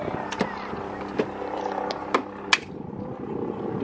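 Macadamia nut shells cracking in a small hand-operated vise nut cracker: several sharp, separate cracks. A steady low drone runs under the first two-thirds and then stops.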